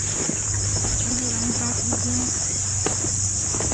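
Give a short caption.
A steady, high-pitched chorus of forest insects.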